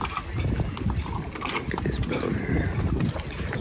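Dockside harbour ambience: scattered light clicks and creaks over a low, uneven rumble.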